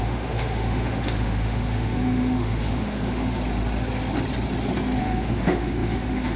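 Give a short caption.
Volvo EC210D tracked excavator's diesel engine running steadily as it digs and loads soil, with several short thuds and clanks from the bucket and the soil dropping into a tractor trolley.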